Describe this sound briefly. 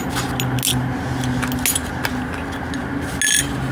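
Small metal parts of an Abu Garcia Ambassadeur 5500 DA baitcasting reel clinking and clicking as they are handled and set down during cleaning, many short sharp strikes at irregular intervals.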